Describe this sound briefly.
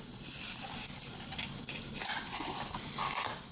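A small cardboard product box being handled and opened: rustling, scraping and light clicks of the card and its inner tray being slid out.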